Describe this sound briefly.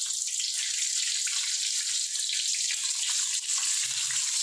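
Egg frying in hot oil in a pan, a steady sizzle.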